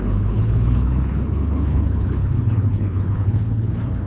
burg/wupper: ritterplatz - the city, the country & me: nearby a crossing of country lanes
singing birds, plane crossing the sky and in the background the sound of the motorway a1
the city, the country & me: may 6, 2011
Solingen, Germany, 6 May 2011